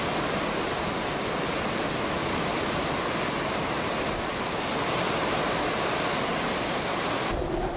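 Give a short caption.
Hurricane wind and storm surf: a loud, steady rush of wind and waves breaking over a dock.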